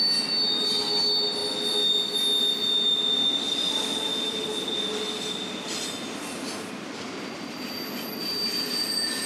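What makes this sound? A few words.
freight train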